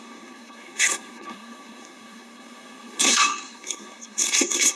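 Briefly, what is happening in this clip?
A series of sharp mechanical clicks and knocks close to the microphone.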